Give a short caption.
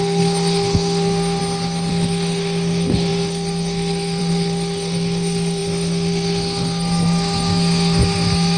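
CNC engraving machine's spindle running at speed with a steady whine and hum.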